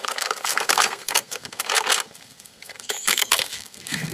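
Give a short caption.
Cordless reciprocating saw cutting into a pop-up camper's roof.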